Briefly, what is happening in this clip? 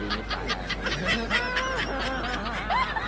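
Laughter: a rapid, continuous run of short high-pitched giggles.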